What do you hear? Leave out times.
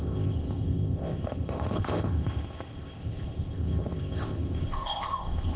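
Night crickets trilling in a steady chorus, with a few faint knocks.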